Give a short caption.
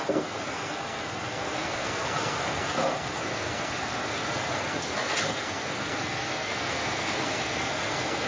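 Heavy rain falling steadily, a constant hiss with a few sharper taps now and then.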